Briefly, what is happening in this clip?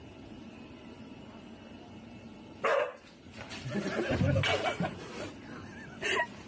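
Husky barking.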